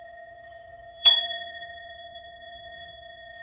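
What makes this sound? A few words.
singing bowl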